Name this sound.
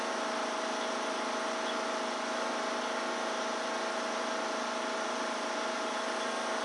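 mower engine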